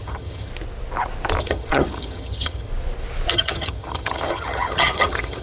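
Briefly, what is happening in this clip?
Nail-art tools and small objects handled during a manicure.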